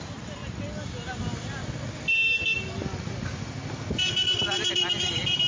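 Vehicle horns honking in street traffic over a steady road rumble: a short, loud toot about two seconds in, then a longer horn from about three and a half seconds in to the end.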